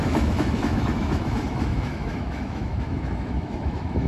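CSX mixed freight train's last boxcar rolling past, its wheels clicking on the track over a heavy rumble. The clicking thins out and the rumble fades as the end of the train moves away.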